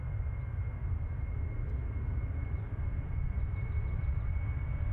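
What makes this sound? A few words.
jet engine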